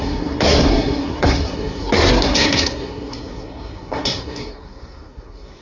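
Hammer blows on metal: four sharp strikes roughly three-quarters of a second apart, each ringing out briefly, then a fainter fifth strike about three and a half seconds in.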